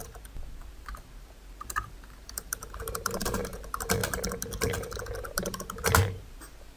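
Computer keyboard being typed on: a run of quick, uneven keystrokes, with one louder key press near the end.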